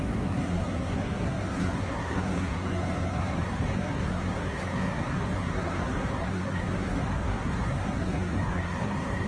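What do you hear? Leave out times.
Steady low mechanical drone, a machine or engine running at constant speed, with a light wash of background noise and no change in pitch or level.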